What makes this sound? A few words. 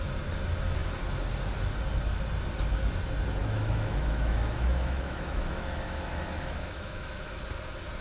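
background rumble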